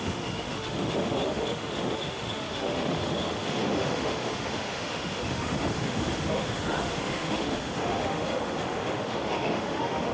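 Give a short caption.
Surf breaking and washing up a beach: a continuous rush of foaming water that swells and eases as each wave runs in and drains back.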